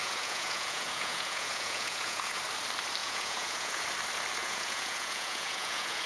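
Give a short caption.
A steady, heavy downpour of rain splashing onto hard ground, with running water.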